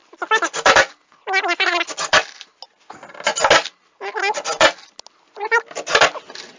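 Cordless impact driver running in about six short bursts of half a second or so, driving 4.5 x 50 mm decking screws through pine fence slats into the gate's ledgers.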